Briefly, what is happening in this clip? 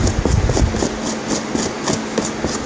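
Sponge brush rubbing thin paint over tacky, stain-coated plastic sheeting, giving irregular soft scrubbing and small sticky crackles, over a steady fan hum.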